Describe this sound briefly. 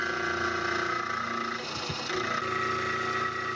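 CNC-4040 desktop milling machine's spindle driving an end mill through steel: a steady machining whine made of several held tones.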